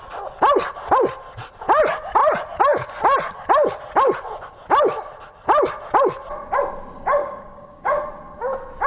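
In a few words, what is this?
dog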